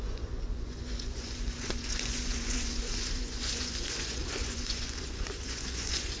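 Dry grass and leafy bush branches rustling and crackling as a leashed wolf and a walker push through the brush. A sharp snap about two seconds in is the loudest sound.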